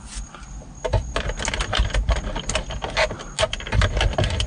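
Light, irregular clicks and taps of fingers pushing a dash cam cable into the gap between the headliner and the windshield, plastic trim and cable ticking as they are handled.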